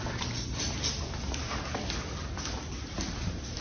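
Footsteps on a hard hallway floor, an irregular run of light steps, over a steady low hum.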